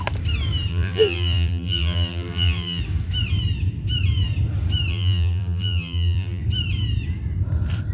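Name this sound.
bird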